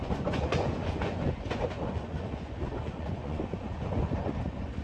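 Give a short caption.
Ujjaini Express passenger coaches running along the track, heard from an open coach door.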